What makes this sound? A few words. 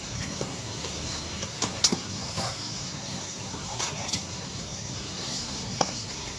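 insects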